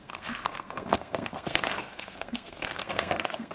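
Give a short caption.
Paper rustling and crinkling as printed booklets and loose sheets are handled, laid out and leafed through on a wooden tabletop, in uneven bursts with a few sharp knocks.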